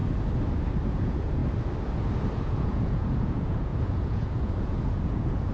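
Steady low rumble of wind buffeting the microphone together with road and tyre noise from a Jeep Trailhawk driving at speed.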